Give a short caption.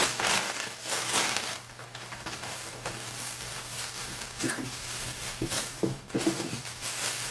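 Thin plastic shopping bag rustling and crinkling as it is shaken open and handled, in irregular bursts.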